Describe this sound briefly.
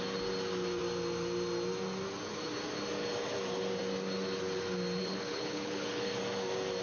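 Bissell CleanView OnePass 9595A multi-cyclonic upright vacuum running on carpet, with a steady motor whine.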